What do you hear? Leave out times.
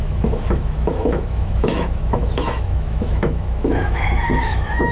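Wooden spatula knocking and scraping in a frying pan as a thick, sticky mixture is stirred.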